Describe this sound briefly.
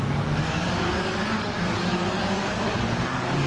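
A motor vehicle engine running steadily, with outdoor background noise.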